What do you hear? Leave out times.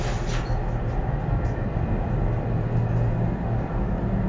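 Passenger elevator car in motion: a steady low hum inside the car.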